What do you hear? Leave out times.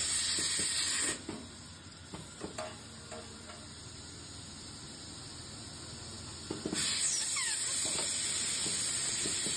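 Wire heat-shrink tubing inserting and heating machine at work.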